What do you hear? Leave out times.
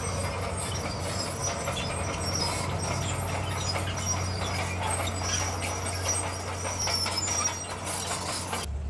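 Small crawler bulldozer's diesel engine running steadily under load, its steel tracks squealing and clattering as the blade pushes crushed stone.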